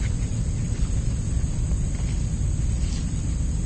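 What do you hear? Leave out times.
Steady high-pitched insect drone, like crickets, over a low wind rumble on the microphone.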